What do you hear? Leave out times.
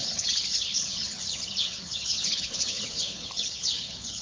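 Dense, steady high-pitched chirping of many small birds.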